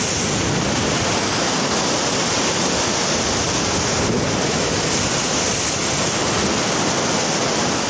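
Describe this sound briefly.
Rough sea waves breaking and surging against a sea wall, a steady rush of surf and spray with wind.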